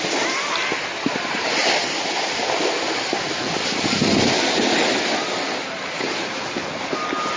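Snow hissing and scraping under sliding snowboards on a groomed slope, with wind rushing over the microphone. A louder, deeper swell comes about four seconds in.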